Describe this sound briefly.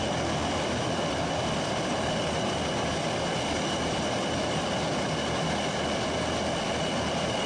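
Antonov An-22 Antei's Kuznetsov NK-12MA turboprops running on the ground during engine start, their contra-rotating propellers turning. It is a loud, steady roar with a high, even whine over it.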